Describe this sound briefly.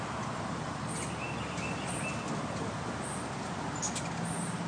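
Hummingbirds calling.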